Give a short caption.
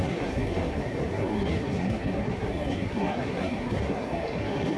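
Mumbai Saket SF Express coaches rolling past close by as the train pulls out, wheels rumbling and clicking steadily over the rails.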